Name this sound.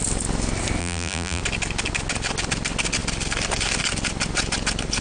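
filter packing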